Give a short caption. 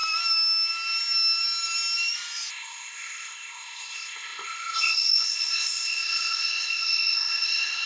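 A handheld DeWalt router running at full speed with a high, steady whine, cutting along the wooden edges of a table frame.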